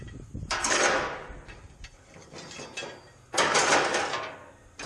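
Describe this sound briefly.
Rusty scrap-iron pieces, an old pitchfork head and a potato-rake head, being laid on and dragged across a metal grill grate.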